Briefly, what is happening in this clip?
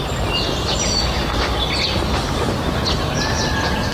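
Many songbirds singing together in a morning chorus, a dense run of short chirps and trills, over a steady low background rumble.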